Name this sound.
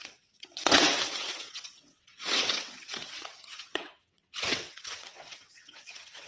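wrapping paper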